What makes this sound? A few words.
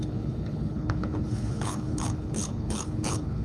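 ratchet wrench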